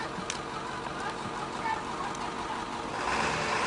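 School bus engine running steadily, then growing louder about three seconds in as the bus pulls forward.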